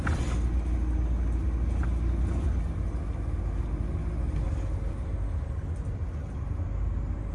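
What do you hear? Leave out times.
Inside an Optare Versa single-deck bus on the move: engine and road noise with a steady low rumble.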